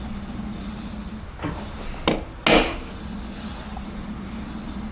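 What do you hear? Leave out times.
Soft-faced mallet knocking an aluminum block held in a lathe's four-jaw chuck, each knock with a short metallic ring.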